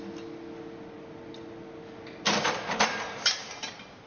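Metal clanking and rattling as fittings on a towed artillery gun are handled: a quick cluster of sharp knocks about two and a half seconds in, over a steady hum.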